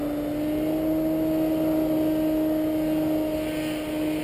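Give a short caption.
Distant paramotor engine droning steadily as the powered paraglider flies overhead.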